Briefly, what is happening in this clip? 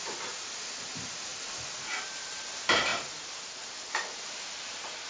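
Mushrooms sizzling in a frying pan with a steady hiss, while the pan is lifted and tipped over a saucepan.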